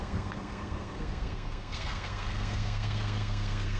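Vehicle engine running with a steady low hum, with tyre and road noise on a wet dirt road, growing louder about two seconds in.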